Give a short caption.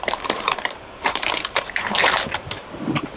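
Clear plastic bag around a chrome-plated plastic parts tree crinkling as it is handled and moved.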